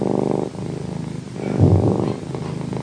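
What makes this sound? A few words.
cat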